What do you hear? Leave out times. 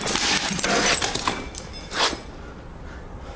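A clarinet being smashed.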